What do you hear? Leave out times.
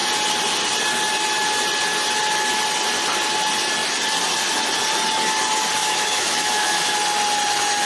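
Electric hair clippers running steadily with a constant buzz.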